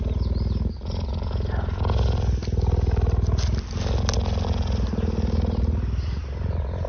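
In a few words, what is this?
cheetah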